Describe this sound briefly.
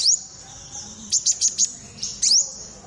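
Purple sunbird calling.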